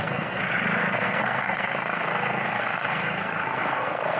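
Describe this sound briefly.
An ADAC Eurocopter EC135 rescue helicopter's twin turbines and rotor run at full power as it lifts off and climbs overhead; its tones slide down in pitch as it moves away.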